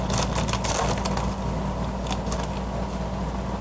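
Foil Pokémon trading-card booster pack wrapper being torn open and crinkled by hand, with a sharp crackle about a second in, then faint rustles as the cards come out, over a low steady hum.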